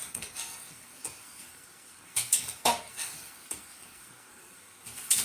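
Metallic clinks and clanks from a home weight-training machine worked through repetitions, coming in short clusters about every two and a half seconds.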